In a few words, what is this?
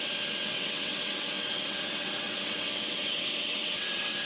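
table saw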